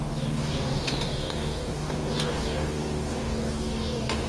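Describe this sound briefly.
Steady low drone of a distant propeller aircraft's engine. Birds chirp faintly a few times over it, and there are several sharp clicks.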